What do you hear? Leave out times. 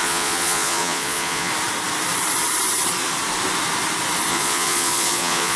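Hand-held hair dryer blowing steadily while a round brush draws the hair straight, the blow-dry stage of a keratin straightening treatment.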